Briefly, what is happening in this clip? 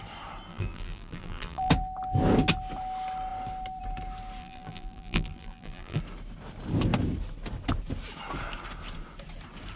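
Seat-belt webbing being pulled and worked through a pickup's steering wheel: rustling and scattered clicks, with a few dull thumps.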